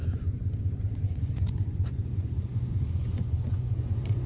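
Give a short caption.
A 2001 GMC Yukon's Vortec 5.3 V8 idling steadily as a low, even hum, with a few faint clicks over it.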